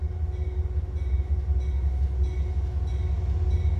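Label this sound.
train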